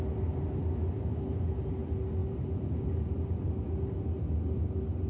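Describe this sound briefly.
Cabin noise of a Bombardier CRJ900 in flight after takeoff: its rear-mounted GE CF34 turbofan engines and the airflow make a steady low rumble with a steady mid-pitched whine.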